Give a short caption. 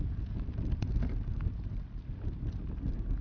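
Wind buffeting the microphone on a moving mountain bike, over a low rumble of the ride.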